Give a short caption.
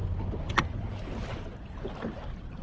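Small outboard motor driving a Gheenoe skiff under way, with wind buffeting the microphone and water rushing past the hull.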